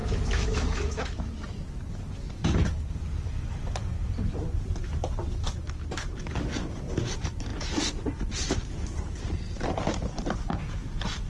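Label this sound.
juice carton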